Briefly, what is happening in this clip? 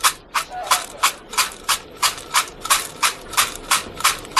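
Coffee beans being ground by hand.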